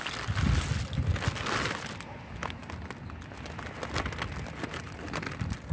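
Plastic bag of dry egg noodles crinkling as it is tipped and shaken, with the noodles sliding out and dropping into a pot of broth. The crackling is loudest about a half to one and a half seconds in.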